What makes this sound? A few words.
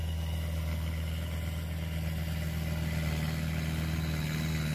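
dump truck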